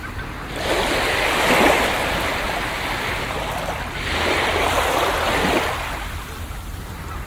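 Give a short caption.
Small ocean waves breaking and washing up onto a sandy beach.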